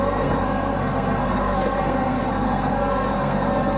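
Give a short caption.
Massey Ferguson 383 diesel tractor engine running steadily at working speed while mowing pasture with a rotary cutter (bush hog).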